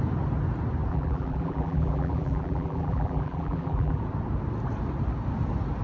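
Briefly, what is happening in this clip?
Steady low rumbling background noise.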